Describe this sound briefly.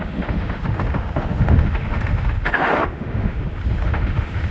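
Mountain bike descending a rocky gravel trail: wind buffeting the helmet-mounted camera's microphone, with the tyres and bike rattling over stone slabs and loose gravel.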